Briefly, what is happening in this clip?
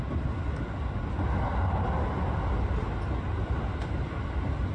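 Inside the leading car of a JR 205 series electric train running along the line: a steady low rumble of wheels on the rails.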